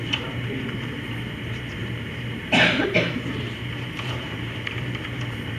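A person coughing twice in quick succession about two and a half seconds in, over a steady low hum in the room.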